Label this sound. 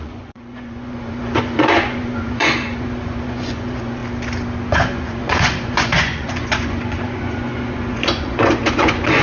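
espresso machine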